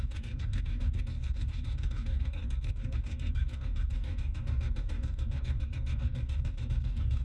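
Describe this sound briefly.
Motorboat engine running steadily under way, a deep even rumble, with the churning of its wake and prop wash close by.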